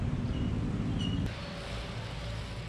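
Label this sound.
street noise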